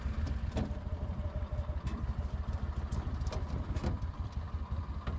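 Outboard motor running steadily at low speed, pushing the jon boat along, with a few light knocks from the boat.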